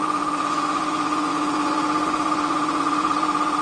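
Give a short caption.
ATC CNC router processing center running.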